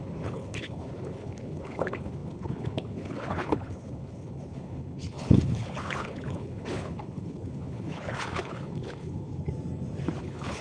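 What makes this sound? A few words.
water splashing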